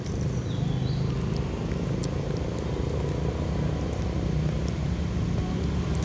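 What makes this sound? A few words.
engine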